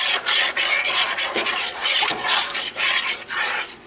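A spoon stirring couscous, water and seasoning in the pot of a Ninja Cooking System, scraping against the pot in quick, irregular strokes.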